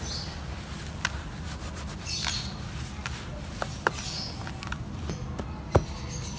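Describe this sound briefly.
Hands crumbling and rubbing gritty, lumpy cement-and-sand powder in a plastic tub: a grainy rustling with scattered crackles and a few sharp clicks.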